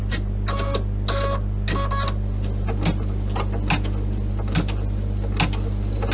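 Computerised embroidery machine working on a hooped panel: a steady low hum with short whirring clicks every half second or so as the embroidery arm steps the hoop, then the motor speeds up with a rising whine about six seconds in as it starts stitching faster.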